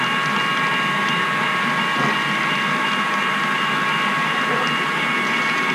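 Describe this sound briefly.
HO scale double-stack intermodal train cars rolling past on model track, a steady rolling rumble. A thin steady high tone runs through most of it.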